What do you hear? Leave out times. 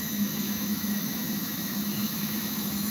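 Handheld fiber laser welding machine running while welding a seam in galvanized steel sheet: a steady hum with a rough, fluctuating hiss over it.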